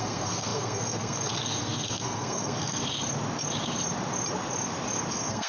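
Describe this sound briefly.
Steel brick jointer scraping along fresh mortar joints, tooling them smooth, with a few light clicks and scrapes.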